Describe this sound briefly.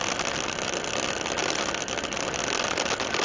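Motorcycle being ridden on a bumpy dirt road, heard from a camera fixed to the bike.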